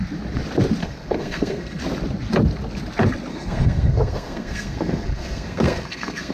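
Wind buffeting the microphone and water moving around a small fishing boat at sea, with four or five sharp knocks and clunks on the boat while a crab net is hauled in, the loudest a little past the middle and near the end.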